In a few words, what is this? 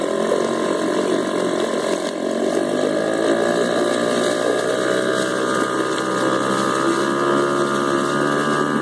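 outboard motor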